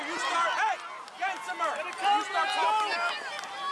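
Several high-pitched voices shouting and calling over one another without clear words, as youth soccer players and sideline spectators yell during play.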